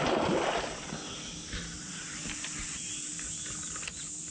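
A snakehead swirling and splashing at the surface of shallow weedy water as it strikes at a frog lure; the splash dies away within the first second. After that, insects chirr steadily, with a single sharp click about four seconds in.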